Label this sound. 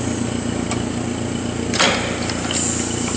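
lab equipment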